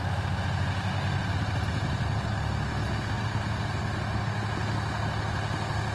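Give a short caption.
Sonalika DI-750 tractor's diesel engine running steadily while its hydraulic tipping trailer is raised to dump a load of earth.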